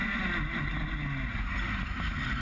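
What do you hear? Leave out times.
Rotax Max 125cc two-stroke kart engine heard onboard at racing speed. Its pitch rises and falls over and over as the kart accelerates and lifts off for corners.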